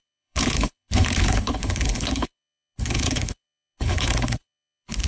dial01mono
Dashboard dial sounds for a button pack
dashboard, dial, turn